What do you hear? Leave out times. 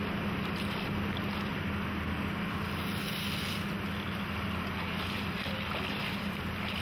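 Steady rush of a flowing river with wind buffeting the microphone, over a steady low hum, and a few faint rustles of branches being handled.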